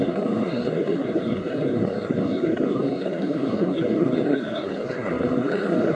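Boeing 777-200ER's twin turbofan engines at takeoff thrust as the airliner climbs away, a steady rumbling roar with a crackle running through it.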